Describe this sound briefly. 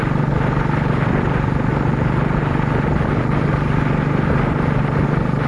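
Royal Enfield Classic's single-cylinder engine running at a steady cruise as the motorcycle is ridden, heard from the rider's seat, with a steady engine note and no marked revving.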